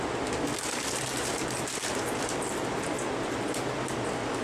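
Zapp's Voodoo kettle-style potato chips crunching as several people chew, a few short sharp crackles over a steady background hiss. The chip bag crinkles near the end.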